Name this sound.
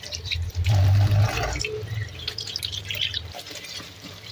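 tap water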